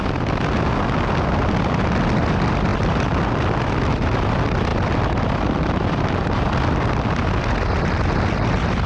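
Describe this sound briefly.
2017 Kawasaki Z650's parallel-twin engine on its stock exhaust accelerating away.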